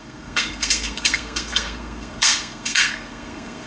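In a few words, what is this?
airsoft pistol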